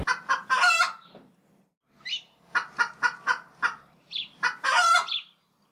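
Chicken clucking: a series of short, pitched clucks, about three a second, broken by a pause of about a second early on. The clucking stops shortly before the end.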